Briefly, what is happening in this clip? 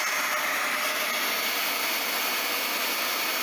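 Hot-air plastic welder blowing steadily: an even hiss of air from its blower and nozzle.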